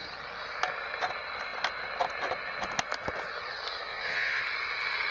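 Hiss and crackle from an electrosmog meter's loudspeaker as it is held near a mains cable, with scattered sharp clicks; the hiss swells louder about three and a half seconds in. The tester takes it for interference from the TV antenna carried over the media box onto the mains plug.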